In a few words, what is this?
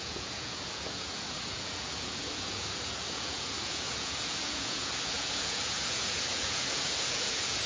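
rushing noise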